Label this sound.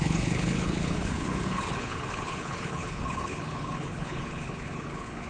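vehicle engine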